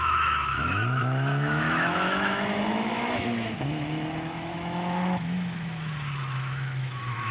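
Toyota Celica driven hard through a corner: the engine revs climb, dip briefly about three and a half seconds in, climb again, then ease off. The tyres squeal in the first two seconds and again near the end.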